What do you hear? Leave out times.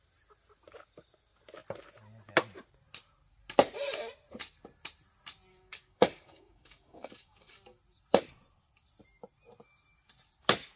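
Hatchet chopping green bamboo poles.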